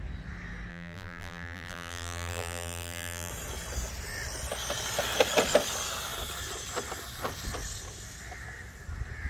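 Electric RC rock crawler truck driving over a grass field: a steady running hiss, with a cluster of clicks and knocks from about four and a half to seven seconds in. Crows caw a few times near the end.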